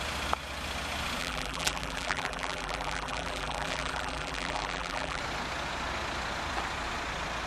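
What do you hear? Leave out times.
Steady city road traffic noise from passing cars and buses, with a few short sharp clicks.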